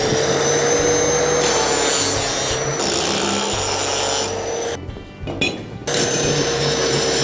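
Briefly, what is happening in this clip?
Angle grinder rounding over the edges of thin 1/8-inch steel bracket pieces held in a vise: a steady motor whine with a gritty grinding rasp.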